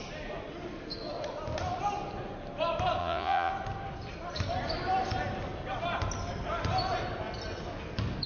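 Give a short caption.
Live basketball game in a gymnasium: a basketball bouncing on the hardwood court amid players' and spectators' voices, echoing in the hall.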